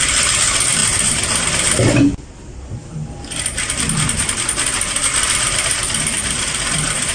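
Jack F4 industrial straight-stitch sewing machine, driven by its built-in servo motor, stitching at its minimum programmed speed: a steady, even clatter of the needle bar, going very slowly. It stops for about a second after a short knock a little past one and a half seconds in, then starts stitching again.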